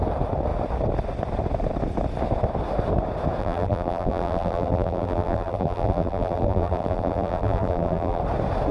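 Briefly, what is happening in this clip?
Steady rush of wind on the microphone mixed with the engine and tyre noise of a motorcycle cruising at motorway speed.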